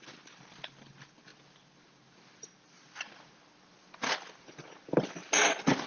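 A person settling into a chair at a table: a few faint knocks and rustles, then a cluster of louder thumps and scrapes about three and a half seconds in, loudest near the end.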